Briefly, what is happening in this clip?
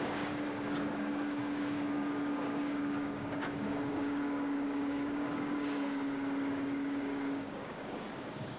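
A motor drones steadily over wind buffeting the microphone and the wash of choppy sea.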